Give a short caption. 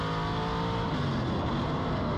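IMCA Stock Car's V8 engine at racing speed, heard from inside the cockpit.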